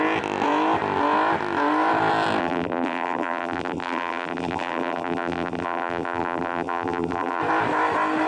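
BMW 320's engine revving up and down again and again, roughly once a second, as the car spins donuts with its rear tyres spinning and squealing on asphalt.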